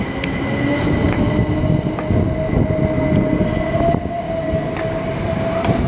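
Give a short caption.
Southern Class 377 Electrostar electric multiple unit pulling away along the platform: its traction motor whine rises slowly and steadily in pitch as it gathers speed, over a dense wheel-and-rail rumble with a few sharp clicks.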